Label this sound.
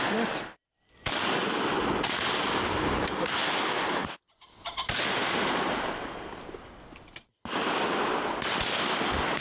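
shotgun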